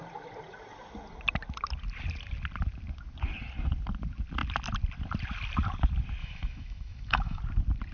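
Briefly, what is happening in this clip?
Scuba regulator breathing heard underwater.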